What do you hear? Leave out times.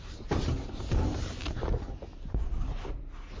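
Handling noise as a large cardboard box holding a tool cabinet is lifted, carried and pushed into a cargo van: a series of knocks and thumps.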